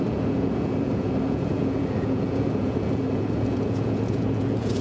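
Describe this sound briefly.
Steady cabin noise of a CRJ regional jet in flight, heard from inside the cabin: the constant rush of its rear-mounted turbofans and airflow, with a low steady hum and a faint high whine.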